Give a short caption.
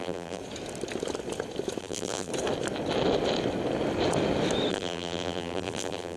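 Mountain bike riding fast down a dirt forest trail: the tyres roll over the ground with a continuous rumble that swells and eases, and the bike makes frequent sharp rattles and knocks as it runs over bumps, in clusters through the descent.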